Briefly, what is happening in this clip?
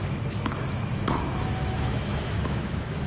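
Tennis balls hitting the hard court and racket strings: scattered sharp pops at irregular intervals.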